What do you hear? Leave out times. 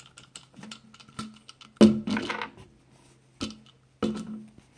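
Irregular clicks, scrapes and rustles of a phone being handled close to its microphone, with a low steady hum underneath.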